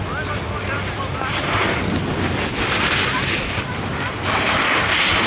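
Skis hissing and scraping over snow: a rushing hiss that comes in surges and is loudest in the last second and a half, with faint voices in the distance.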